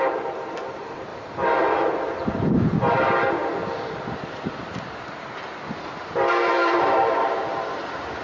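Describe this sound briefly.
An approaching Amtrak passenger train's horn sounds several blasts.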